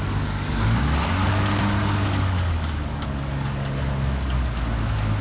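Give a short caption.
Light aircraft's piston engine and propeller running at taxi power, heard from inside the cockpit.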